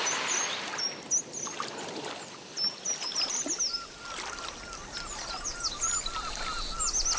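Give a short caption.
Canoe paddling on a lake.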